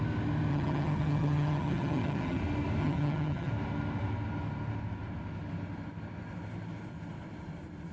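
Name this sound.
diesel locomotive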